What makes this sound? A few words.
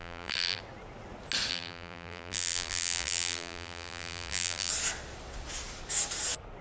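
pen writing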